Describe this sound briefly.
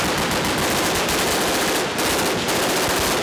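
Massed automatic gunfire from many machine guns firing at once along a firing line, a continuous dense rattle with no pauses.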